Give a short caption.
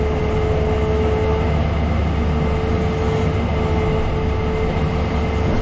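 Diesel engine of a compact earthmoving machine running hard under load.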